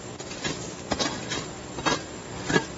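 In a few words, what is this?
shovel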